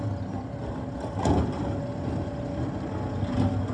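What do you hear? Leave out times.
A steady low machine hum with a faint constant tone, with a few short knocks.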